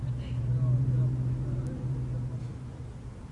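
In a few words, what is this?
car engine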